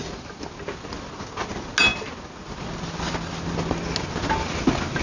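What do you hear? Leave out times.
Small metallic clicks and taps of a brake pad being worked and hooked into a motorcycle's rear brake caliper, with quiet handling noise between. A few sharp clicks stand out.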